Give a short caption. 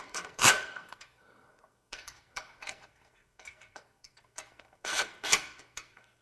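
Hand tools working steel bolts on an oil cooler bracket: scattered metallic clicks and clinks, with short runs of rapid even clicking.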